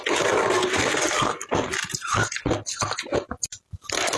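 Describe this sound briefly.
Close, loud crunching and chewing of shaved ice in the mouth, irregular and continuous with brief pauses, along with a metal spoon scraping more ice out of a plastic tub.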